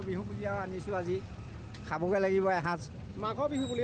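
A person talking over steady outdoor street noise.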